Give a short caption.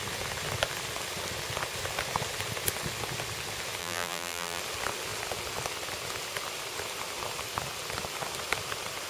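Heavy rain falling on pond water and marsh plants: a steady hiss packed with small drop ticks.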